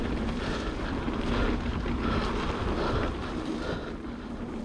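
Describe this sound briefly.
Wind buffeting a mountain biker's camera microphone, with the rumble of tyres and the rattle of the bike on a rough trail descent.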